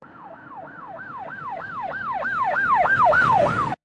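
Emergency vehicle siren in a fast yelp, its pitch sweeping up and down about three times a second. It grows steadily louder and cuts off suddenly just before the end.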